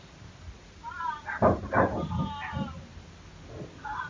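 A dog whining and yowling in a short run of high, wavering cries that starts about a second in, with two louder cries near the middle.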